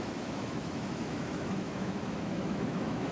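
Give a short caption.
Bulleid Battle of Britain class steam locomotive 34052 passing slowly at close range with its train of coaches, heard as a steady rush of noise.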